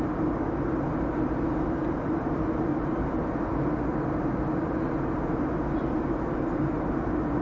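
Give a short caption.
Steady in-flight cabin noise of a Boeing 737-800: its CFM56-7B turbofan engines and the airflow over the fuselage make an even rush with a low hum, unchanging throughout.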